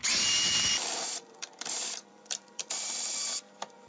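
Drill driver with a socket on an extension backing out the screws that hold the ottoman to a recliner mechanism, running in bursts. There is a run of about a second that whines up to speed as it starts, then a short burst, then another run of under a second, each stopping abruptly.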